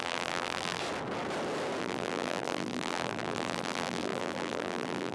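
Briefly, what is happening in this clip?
Wind rushing over the microphone of a camera carried down a ski slope at speed, mixed with the hiss and scrape of edges carving on hard-packed snow. The hiss swells in surges.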